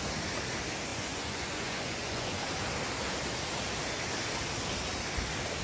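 Steady, even rush of a waterfall and its rocky stream.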